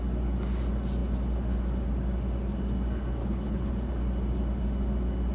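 Wooden graphite pencil sketching on paper: faint, intermittent scratching strokes over a low steady hum.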